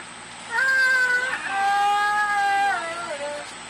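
A person's long, high-pitched vocal wail, held on two steady notes, one after the other, starting about a second in: a drawn-out cry of dismay at a draw-ten card in a card game.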